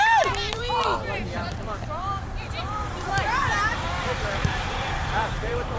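Voices calling out on and around a soccer field: a loud shout at the start, then fainter calls and chatter over outdoor background noise. A single dull thud about two-thirds of the way through.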